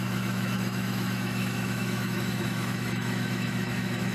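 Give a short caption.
North State table saw running free on its new single-phase 2 hp NEMA 56 frame motor, the motor driving the arbor through a two-groove pulley and V-belts: a loud, steady hum with a hiss over it, on its test run after the motor swap.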